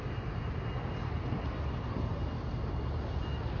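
Steady low rumble of distant road traffic, with a faint steady high whine running through it.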